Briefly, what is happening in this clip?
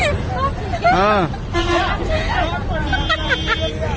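Several people's voices talking over one another, with background chatter.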